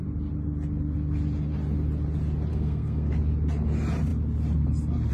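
A steady low hum runs under light rustling of paper and bedding, with the rustle strongest about three and a half seconds in.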